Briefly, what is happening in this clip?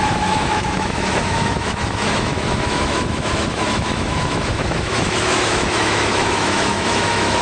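Onboard sound of a go-kart racing, its engine running hard without a break, the pitch rising and dipping gently as it accelerates out of corners and slows into them.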